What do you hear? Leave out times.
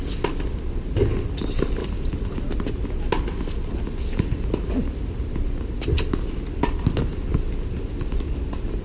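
Tennis rally.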